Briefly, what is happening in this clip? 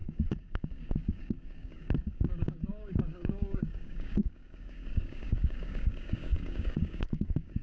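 A small motorbike riding over a rough dirt track: a constant stream of knocks and rattles from the bumps over a low rumble of wind on the microphone and the engine.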